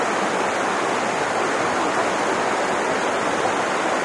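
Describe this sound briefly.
Mountain stream rushing over rocks in small rapids: a steady, loud rush of water.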